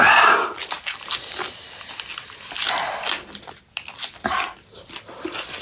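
Close-miked eating sounds: a lettuce wrap being bitten and chewed, with crunching and wet clicking mouth noises. A loud breathy rush of air comes just under half a second in.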